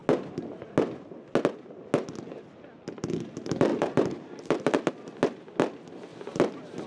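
Aerial fireworks bursting in a show, a rapid, irregular series of sharp bangs. The reports come about one every second at first and crowd together to several a second from about halfway through.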